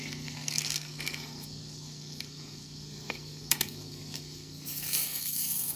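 Soft wash pump running with a steady hum, a couple of sharp clicks from the spray gun about three and a half seconds in, then a hiss as water starts spraying from the nozzle about five seconds in, flushing the hose line.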